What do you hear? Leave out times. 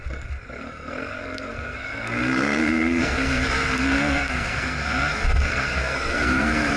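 2015 Honda CRF450R's single-cylinder four-stroke engine revving up and dropping off again and again as the bike is ridden hard around a dirt motocross track, with wind on a helmet-mounted microphone. Occasional sharp thumps are heard.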